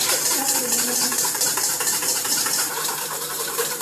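Wire whisk beating egg whites by hand in a stainless steel mixing bowl, with rapid, even strokes scraping and clattering against the metal. The whites are being whipped into a soft, loose meringue.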